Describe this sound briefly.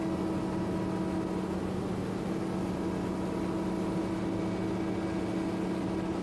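International 1460 combine running steadily while its unloading auger pours sunflower seed into a steel trailer.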